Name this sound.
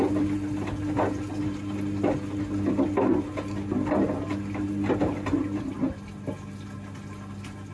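washing machine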